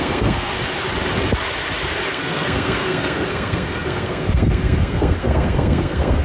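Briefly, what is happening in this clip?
Riding inside a heritage steam-hauled passenger carriage (7ABE): the carriage wheels running on the rails with a steady rumble and scattered knocks.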